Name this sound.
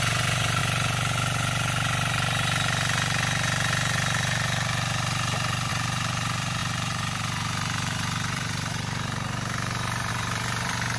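tiller engine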